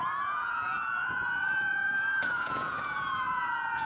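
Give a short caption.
Several police sirens wailing at once, their rising and falling tones overlapping.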